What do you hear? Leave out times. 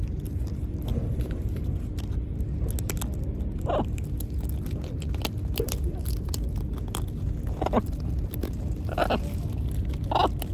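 Blue-and-gold macaws cracking almond and walnut shells with their beaks and chewing the nuts: scattered sharp cracks and crunches.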